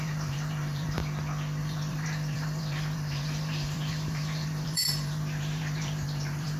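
A single sharp, ringing clink of a drinking glass being knocked about five seconds in, with a faint tap about a second in, over a steady low hum.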